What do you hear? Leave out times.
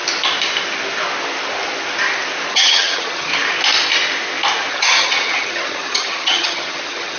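Screwdriver and screws clicking and scraping against the metal hub of a ceiling fan during blade fitting, a dozen or so sharp irregular clicks and scrapes over a faint steady hum.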